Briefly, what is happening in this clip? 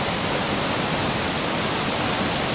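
Waterfall and whitewater rapids rushing, a loud steady wash of water noise.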